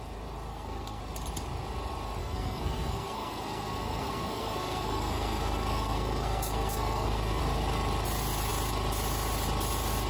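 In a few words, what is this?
generator, spray gun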